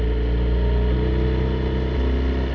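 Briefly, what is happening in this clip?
BMW R1250 GSA's boxer twin engine under way, revving up in about four strong swells of acceleration out of the bends and dropping back off the throttle in between.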